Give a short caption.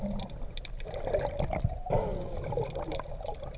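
Sea water sloshing and gurgling around a GoPro in its waterproof housing during an open-sea swim. The sound is muffled, with a steady churn broken by many small irregular splashes and bubbling bursts.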